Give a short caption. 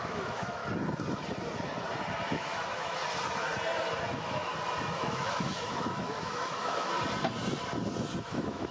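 Fire extinguishers hissing as they are sprayed on a race car fire.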